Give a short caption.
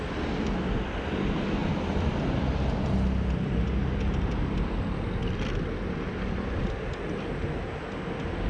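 Ride noise on a Xiaomi Mi Pro 2 electric scooter: steady low wind and road rumble with a faint constant hum.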